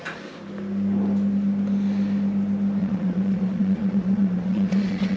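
A steady low hum starts about half a second in and holds one unchanging pitch.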